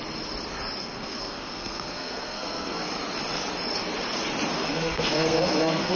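Crickets chirping in a steady, high-pitched trill.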